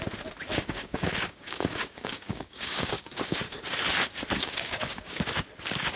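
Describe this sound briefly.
Footsteps crunching in thin snow in an uneven, hurried rhythm, with crackling and rustling.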